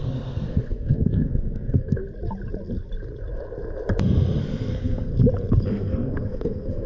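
Underwater sound during a scuba dive: a steady low rumble with gurgling from the diver's exhaled regulator bubbles, swelling about four seconds in, and scattered small clicks and knocks as a gloved hand digs through silt and rocks on the riverbed.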